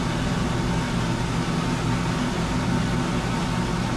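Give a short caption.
Steady low hum under even hiss.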